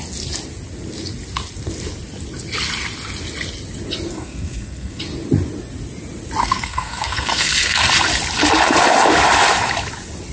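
Water trickling and dripping as a cast net is lifted and gathered in chest-deep floodwater, with small splashes. About seven and a half seconds in, a louder stretch of splashing as the man swims off through the water.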